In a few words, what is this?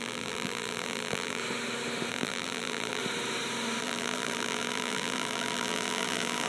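tractor engine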